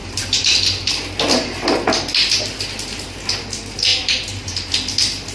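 Water running from a wall tap and splashing on a tiled floor, an uneven hiss broken by light knocks as a plastic stool is climbed onto.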